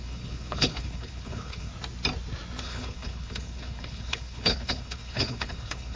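Sharp metal clicks and scrapes as a slide hammer's sheet metal screw is twisted into a Ford's ignition lock cylinder, over a steady low hum. A few louder clicks stand out, at about half a second in, two seconds in, and twice near the end.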